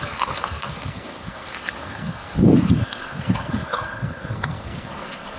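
Car moving slowly through deep mud on a waterlogged dirt road, with low irregular rumbles and one louder thump about two and a half seconds in.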